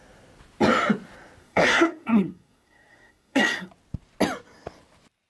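A young man coughing hard, about six harsh coughs coming in fits, some in quick pairs, stopping about four and a half seconds in.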